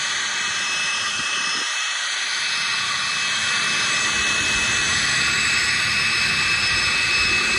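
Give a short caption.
Handheld leaf blower running steadily, a high motor whine over rushing air, blowing water off a freshly washed car.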